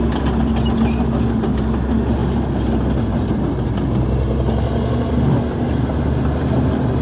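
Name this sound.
diesel engine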